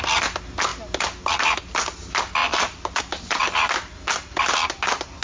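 A small group of people clapping hands together in a steady rhythm, about two to three claps a second.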